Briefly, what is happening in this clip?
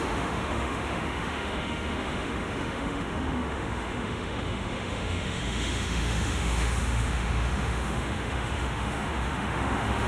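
Road traffic on the avenue beside the path: steady noise of cars passing.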